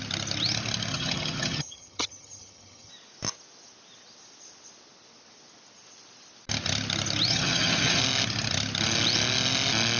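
Tractor engine running and revving, its pitch rising. It cuts off abruptly about one and a half seconds in and comes back just as abruptly about six and a half seconds in. Between them are two sharp clicks.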